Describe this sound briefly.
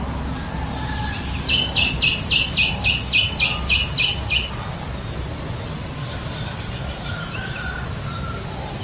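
Outdoor bird ambience.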